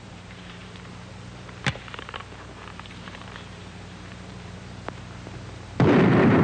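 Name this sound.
rifle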